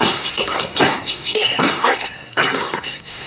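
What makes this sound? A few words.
cooking pan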